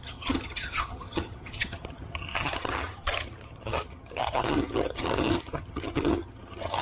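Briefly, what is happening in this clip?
A person biting and chewing chunks of packed shaved ice: a dense, irregular run of sharp crunches, one after another.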